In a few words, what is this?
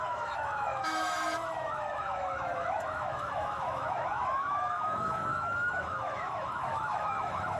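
siren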